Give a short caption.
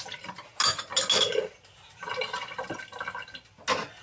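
Dishes and cutlery being handled: a string of separate knocks and clinks.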